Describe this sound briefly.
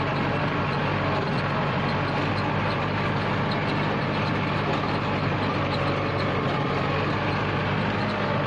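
Kubota L4708 tractor's four-cylinder diesel engine running steadily under load as the tractor climbs a steep slope, heard from the driver's seat.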